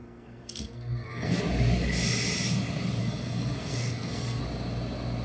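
Hose-fed steam iron pressing wool trousers: a click about half a second in, then steam hissing as the iron goes down on the cloth, loudest in a burst around two and a half seconds in and fading away toward the end, over a low hum.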